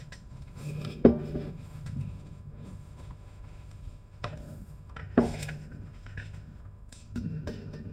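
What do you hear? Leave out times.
Metal fork and spoon clinking and scraping against a plate while noodles are eaten.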